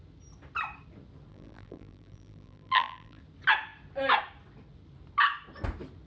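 Small dogs barking in play: about five short, high-pitched barks, spaced irregularly.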